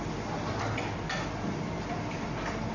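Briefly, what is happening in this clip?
Clinks and knocks of glass plates and metal utensils on a stainless steel kitchen counter.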